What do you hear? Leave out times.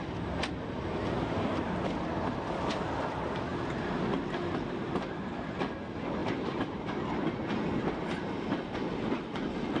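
A train running on the rails, with a steady rumble and scattered sharp clicks.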